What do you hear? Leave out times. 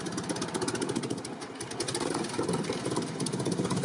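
The Fiat S76's enormous four-cylinder engine, around 30 litres, running slowly, its exhaust firing in loud, uneven sharp cracks.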